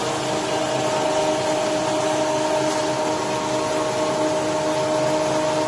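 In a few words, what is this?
pellet mill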